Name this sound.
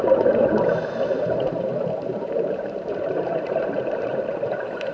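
scuba bubbles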